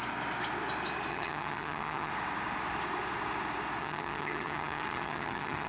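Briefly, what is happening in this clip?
Truck engine running with the hydraulics of a Builtrite 88-TM truck-mounted grapple loader working.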